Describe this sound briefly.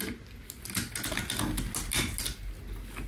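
Irregular light clicks and taps of wooden Brio toy train pieces being handled and set down.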